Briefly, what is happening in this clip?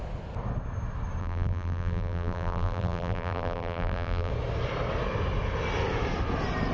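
Two twin-engine jet airliners passing low overhead on landing approach, one after the other. Each pass is a swelling jet engine whine and rush with a sweeping, phasing tone that peaks as the plane goes over.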